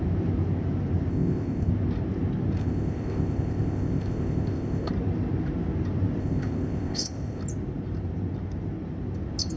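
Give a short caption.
Steady low background rumble, like running traffic or an engine nearby.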